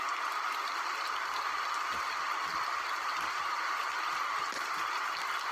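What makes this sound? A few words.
hiss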